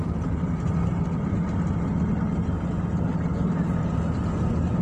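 Car driving at speed, heard from inside the cabin: steady engine, tyre and wind noise, an unbroken drone with a constant low hum.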